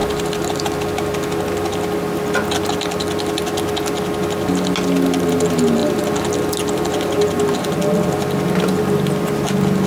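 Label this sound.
utensils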